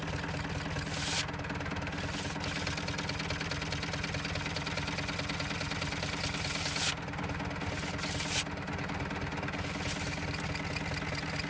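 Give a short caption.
Tractor engine running steadily, driving a secondhand replacement PTO clutch while the clutch is tested. A few brief, sharp noises break in over the engine.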